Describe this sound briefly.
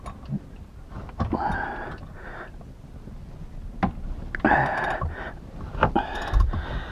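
Ratchet wrench clicking in short runs, with metal tool clinks and a few dull knocks, as a socket on the oil filter of a Kawasaki STX-15F jet ski's engine is worked to break the filter loose.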